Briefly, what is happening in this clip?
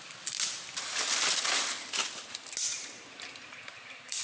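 Dry dead branches and twigs cracking and snapping, a string of sharp, irregular cracks, with rustling of the branches and dry leaf litter in between.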